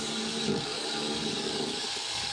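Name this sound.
power ratchet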